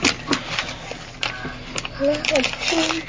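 A plastic gum bag being handled and opened: crinkling and scattered light clicks, with low murmured voices around the middle.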